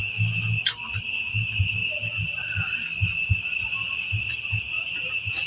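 Steady chorus of crickets, a constant high trill, with faint irregular low knocks and rustles from hands picking at food on the table.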